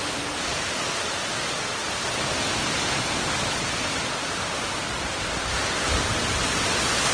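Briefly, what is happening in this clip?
Black Sea surf.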